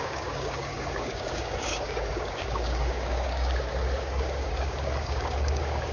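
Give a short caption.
Shallow river current running over stones and riffles, a steady babbling wash.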